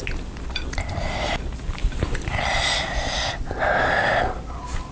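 A person eating takes four or five noisy breaths through the mouth in a row, with a few small mouth clicks from chewing in the first second.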